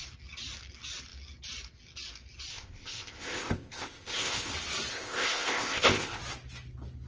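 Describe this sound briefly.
Aerosol can of carbon flash metallic black spray paint spraying.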